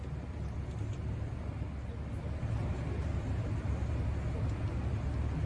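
Steady low rumble of background noise with a faint hiss, growing slightly louder about two and a half seconds in, with no distinct clicks or knocks.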